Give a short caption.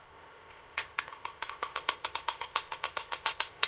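Ground coffee being knocked out of a metal dosing cup into an espresso portafilter's dosing funnel. Four hard knocks come first.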